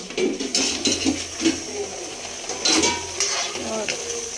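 A spoon stirring grated carrots simmering in milk in a steel kadhai, scraping and clinking against the pan with a few sharper knocks, over a low frying sizzle.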